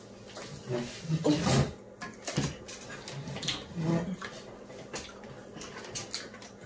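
Plastic water bottles being opened and handled: caps twisting off with small clicks and the plastic crinkling, loudest about one and a half seconds in. A couple of short low voice-like sounds come in near the start and about halfway.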